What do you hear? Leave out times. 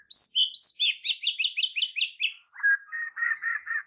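White-rumped shama singing: loud, varied phrases of clear whistles, trills and rapid chattering notes, delivered in bouts separated by short pauses.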